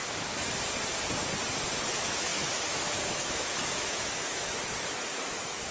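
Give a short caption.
Water gushing and spraying through leaking canal lock gates into the lock chamber.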